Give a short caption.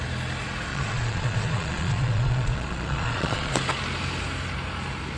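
Domestic cat purring while being stroked.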